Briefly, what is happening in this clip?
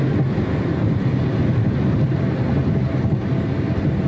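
Steady road noise inside a car cruising at highway speed: a low, continuous hum of tyres and engine heard from the cabin.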